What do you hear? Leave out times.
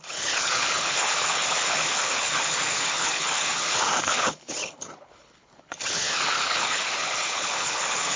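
DeWalt DCD996 cordless drill driving an 8-inch KDrill ice auger through ice: a steady high-pitched motor whine over the grinding of the auger blades.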